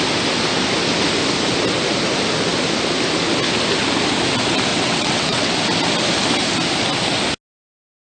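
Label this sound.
stream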